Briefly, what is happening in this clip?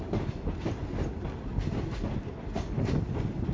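Train rolling along, heard from an open car: a steady low rumble of wheels on the rails, with scattered clicks and clatter throughout.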